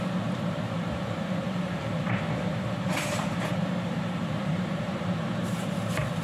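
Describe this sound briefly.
Steady mechanical hum of kitchen appliances running. Over it come scattered light clicks and rustles as handfuls of dried noodles are dropped into a wok of water.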